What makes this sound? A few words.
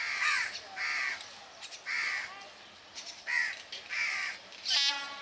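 crow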